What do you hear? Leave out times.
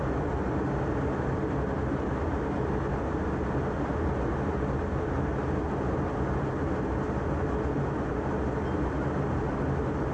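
Steady cabin noise inside a McDonnell Douglas MD-83 airliner in flight: an even roar of air rushing past the fuselage, with a low drone from its tail-mounted jet engines, heard from a forward seat.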